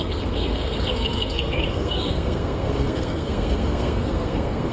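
Small birds chirping and twittering for about the first two seconds, over a steady low background rumble.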